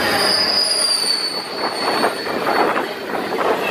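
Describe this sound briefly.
Double-stack container freight cars rolling past at close range, steel wheels rumbling and clacking over the rail.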